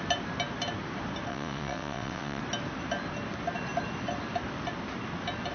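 Bells on grazing livestock clinking irregularly, short bright rings several times a second over a steady outdoor background hiss.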